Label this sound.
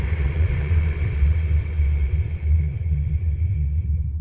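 breathing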